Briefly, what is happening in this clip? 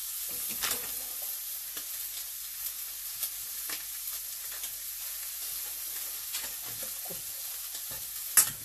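Chops and sausages frying in a pan: a steady sizzle with scattered sharp pops of spitting fat.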